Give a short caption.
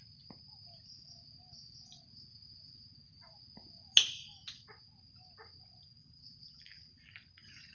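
Insects trilling steadily at two high pitches.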